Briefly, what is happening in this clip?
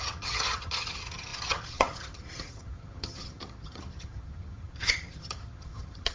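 Scissors snipping through a sheet of paper in a series of cuts, with the rustle of the paper being handled.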